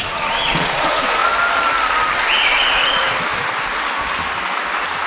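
Audience applauding steadily, with a few faint cheers rising above the clapping.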